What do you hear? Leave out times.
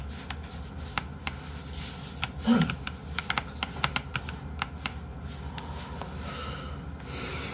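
Computer keyboard keys clicking in irregular runs as they are pressed to steer a game.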